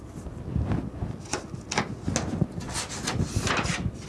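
Handling noises: a knit work glove being pulled on, then light clicks and paper rustling as the printed photo panel is peeled away from its sublimation print, with a longer rustle near the end.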